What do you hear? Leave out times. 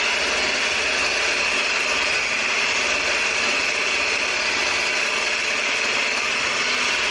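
Handheld stick blender with a whisk attachment running steadily at its lower speed, whisking thickened cheesecake filling in a pot.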